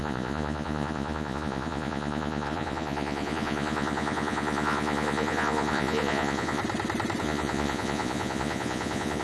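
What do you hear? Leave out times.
Motorboat engine running steadily under way, a loud, even, rapid chugging.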